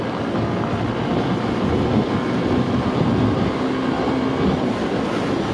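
Motorcycle engine running steadily at road speed, mixed with the rush of riding wind.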